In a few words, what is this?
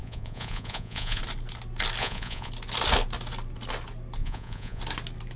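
plastic wrapper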